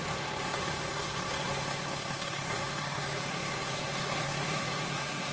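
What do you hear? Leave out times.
Lawn mower engine running at speed while branches are pushed down a funnel into its spinning blade and chipped, giving a steady noise of wood shredding over the engine.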